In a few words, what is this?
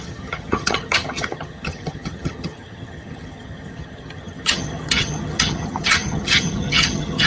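pepper mill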